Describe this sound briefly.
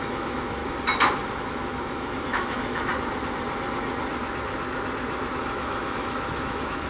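Diesel shunting locomotive's engine running steadily at idle.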